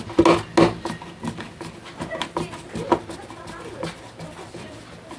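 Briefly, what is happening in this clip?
Screwdriver clicking and scraping at the screws of a plastic electric kettle housing, with taps and knocks of the plastic shell being handled.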